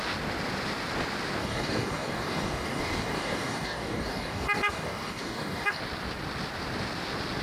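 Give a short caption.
Steady rush of wind on the microphone of a moving bike. Three short, single-pitched horn beeps cut through it: two quick ones.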